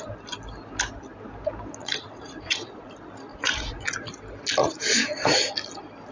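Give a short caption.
A person chewing a mouthful of snail curry and rice, with many short wet smacks and clicks of the mouth.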